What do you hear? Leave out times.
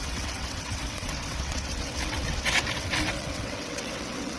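Mountain bike rolling downhill on a loose gravel track, its tyres crunching.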